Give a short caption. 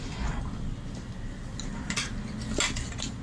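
Scattered sharp clinks and taps of stainless-steel bowls, plates and a spoon as food is scooped and handled during a meal.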